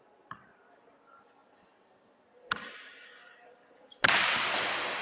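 Roller hockey shots: hard ball and stick impacts, a sharp crack about two and a half seconds in, then a much louder crack about four seconds in with a second right after it, each ringing on in the long echo of the big hall.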